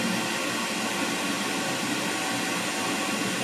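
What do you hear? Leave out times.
Makera Z1 desktop CNC spindle driving a 1/8-inch single-flute end mill through an epoxy block on the rotary fourth axis in a roughing pass, with the vacuum dust extraction running. A steady rushing noise with several held tones that steps abruptly louder and quieter a few times.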